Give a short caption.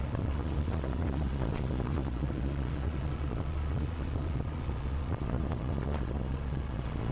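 Motorcycle under way in a road tunnel, its engine running steadily beneath heavy wind noise on the camera microphone.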